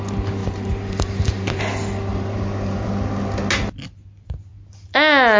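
Snips and clicks of scissors cutting cardboard over a steady electric hum. The hum cuts off suddenly about three and a half seconds in. Near the end there is a short high-pitched vocal sound that swoops up and down.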